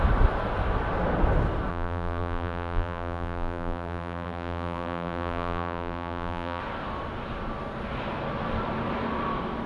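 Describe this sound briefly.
Airbus A330 twin-engine airliner at takeoff power through its takeoff roll, lift-off and climb-out.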